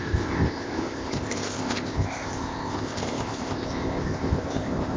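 Wind rumbling and buffeting on the microphone, an uneven low noise, with one faint click about two seconds in.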